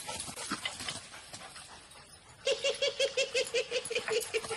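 A dog yelping in a fast, high-pitched run of short yips, about five a second, starting a little past halfway and going on to the end.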